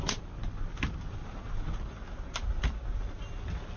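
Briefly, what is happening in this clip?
Small hail and heavy rain pelting a car's roof and windshield, heard from inside the cabin: a dense patter scattered with many sharp clicks of hailstones.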